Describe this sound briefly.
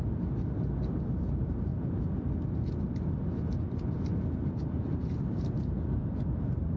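Steady low rumble of an N700 series 8000 Shinkansen train running at high speed, heard inside the passenger cabin.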